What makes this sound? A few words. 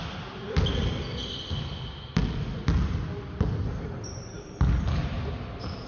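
basketball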